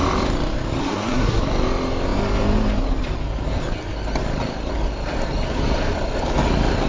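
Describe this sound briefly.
Motorcycle engine running while being ridden, with a heavy low rumble of wind noise on the microphone.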